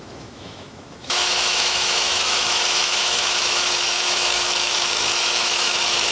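Biax electric power scraper running, its blade cutting into the cast-iron way of a metal planer base: a steady noisy hiss with a faint steady hum. It starts abruptly about one and a half seconds in, after a quieter stretch.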